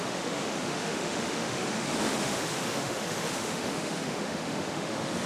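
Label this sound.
ocean surf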